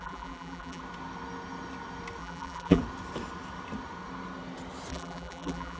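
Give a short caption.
Unopened aluminium beer cans set down one at a time on a tabletop.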